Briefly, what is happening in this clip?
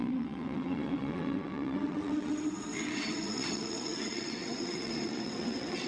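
SBB double-deck S-Bahn train accelerating out of an underground platform.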